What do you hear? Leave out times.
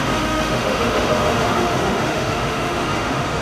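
Steady hum of engines and machinery.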